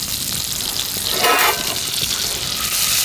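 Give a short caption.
Butter sizzling and frying in caramelized sugar in a steel frying pan.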